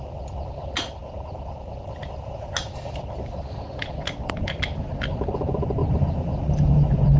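Small metallic clicks and taps of brake pads being fitted by hand into a motorcycle's front brake caliper, a few single clicks then a quick cluster about halfway through. A low rumble builds up near the end.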